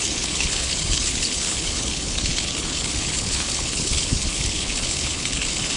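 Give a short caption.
Chicken, potatoes and carrots sizzling in a hot RidgeMonkey pan as raw sausages are laid in by hand.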